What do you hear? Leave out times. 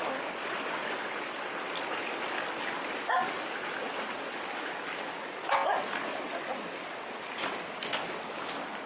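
Finnish Spitz giving a handful of short, sharp barks.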